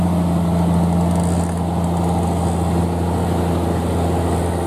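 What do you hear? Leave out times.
Scania P380 truck's six-cylinder diesel engine pulling steadily under heavy load up a climb, hauling a Kato SR-250 crane on a lowbed trailer. The engine holds a steady, even pitch throughout.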